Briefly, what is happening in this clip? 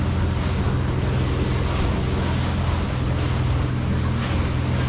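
Motorboat engine running steadily at speed, a low hum, under the rushing and splashing of water along the hull and wake, with wind buffeting the microphone.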